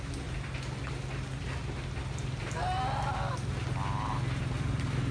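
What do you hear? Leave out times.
White domestic geese honking.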